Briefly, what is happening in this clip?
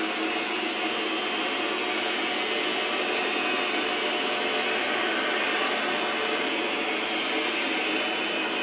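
Yunnan CY-K500T flat-bed CNC lathe running.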